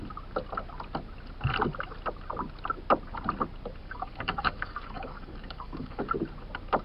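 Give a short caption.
Small waves lapping and slapping against a kayak's hull: a steady watery wash with frequent irregular little splashes and knocks.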